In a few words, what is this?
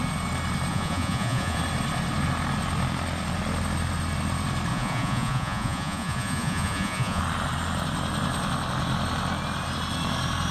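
helicopter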